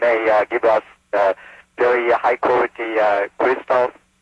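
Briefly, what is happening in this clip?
A man speaking into a handheld microphone over a narrow-band radio downlink, in short phrases with brief pauses, a faint steady hum showing in the gaps.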